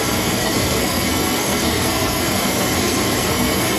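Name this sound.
washing machine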